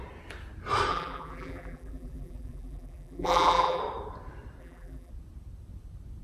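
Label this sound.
breathing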